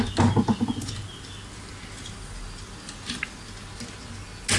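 Light clicks and rattles of plastic fuser-unit parts and wiring being handled while the cables are worked free: a short cluster of clicks about half a second to half a second in, a few faint ticks midway, and one sharp click near the end.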